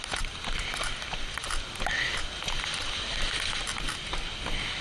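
Running footsteps in pouring rain: an irregular run of clicks and knocks over a steady hiss of rain, with one sharper knock about two seconds in. It is picked up on a jostling handheld camera carried by the runner.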